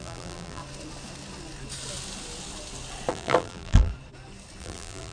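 Brats sizzling faintly on the grate of a ceramic kamado grill. Partway through come a couple of knocks and then one heavy, low thud as the grill's ceramic dome lid is handled, with a small click a little later.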